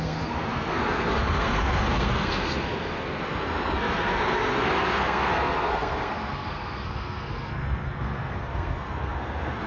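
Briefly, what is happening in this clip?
Road traffic: vehicles passing one after another on the road alongside, each swelling and fading.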